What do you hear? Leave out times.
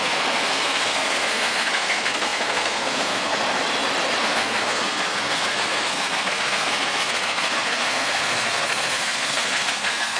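Union Pacific freight train's cars (boxcars, covered hoppers and autoracks) rolling past on the rails: a steady noise of steel wheels, trucks and couplers.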